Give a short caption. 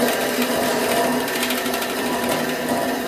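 Bandsaw running and cutting wood: a steady motor hum under a dense, uneven rasp of the blade in the stock.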